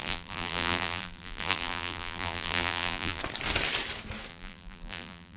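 Clear plastic bag crinkling in bursts as a folded jersey is pulled out of it by hand. The rustling dies down over the last two seconds.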